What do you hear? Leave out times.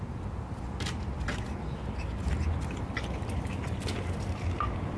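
Boston terrier puppies scampering on concrete: scattered light taps and clicks of small paws.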